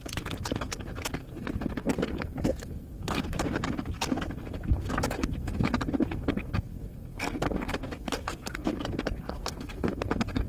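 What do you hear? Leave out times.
Close-up eating sounds of chocolate desserts: biting and chewing chocolate-coated ice cream bars and chocolate cake, a fast, dense run of crackles, clicks and crunches.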